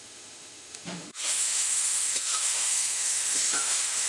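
Sliced onions and dried red chillies sizzling in hot oil in an iron wok, a loud steady hiss that starts suddenly about one and a half seconds in.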